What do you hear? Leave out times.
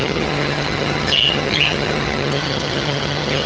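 Longer Ray5 10W diode laser engraver running while cutting 6 mm wood: a steady fan hum with pitched motor tones that start, stop and change abruptly a few times as the laser head moves.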